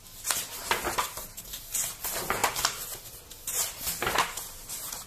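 Magazine pages being handled and turned: a series of short, irregular paper rustles and swishes.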